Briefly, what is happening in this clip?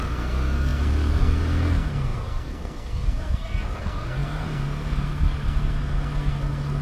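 Kawasaki Bajaj Rouser motorcycle's single-cylinder four-stroke engine running under way.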